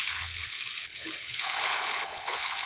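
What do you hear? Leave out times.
Akara (ground-bean batter fritters) deep-frying in hot oil: a steady sizzle flecked with small crackling pops.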